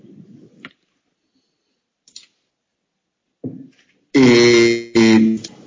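Two loud, steady, pitched honks about half a second each, a little after three and a half seconds in, with a few faint clicks around them.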